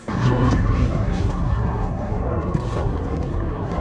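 Steady low rumbling noise on the microphone, starting abruptly about a third of a second in, with faint thin high tones over it.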